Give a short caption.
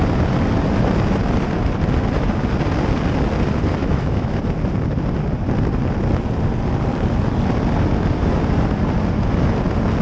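Pure stock race car's engine running hard at racing speed, heard from an onboard camera with wind noise on the microphone.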